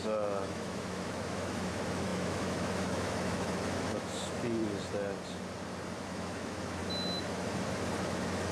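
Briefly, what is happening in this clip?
Frigidaire FHWC253WB2 25,000 BTU window air conditioner switched on: a single beep from its control panel.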